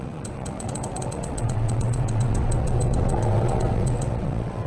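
Computer keyboard keys clicked rapidly and repeatedly, several clicks a second, stepping the CNC plasma table's jog speed down in Mach3. A faint low hum runs underneath from about one and a half seconds in until near the end, and two last clicks come near the end.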